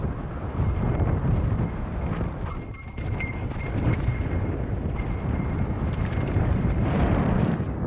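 Mountain bike riding fast over a dry dirt trail strewn with loose rock: a steady rumble of tyres on dirt, with the bike rattling and knocking over the rocks, and heavy wind buffeting on the bike-mounted camera's microphone.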